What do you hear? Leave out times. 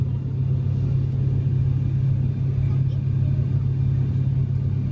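Steady low drone of a turboprop airliner's engines and propellers, heard inside the passenger cabin.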